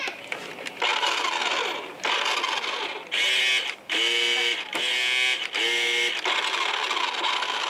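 Large remote-control toy car's electric drive motors whirring in a series of bursts about a second long as its wheels spin with the car upside down, some bursts with a steady whine. A sharp click about four and a half seconds in.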